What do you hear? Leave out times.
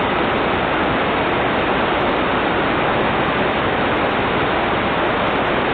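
Floodwater rushing steadily, a loud unbroken wash of water noise.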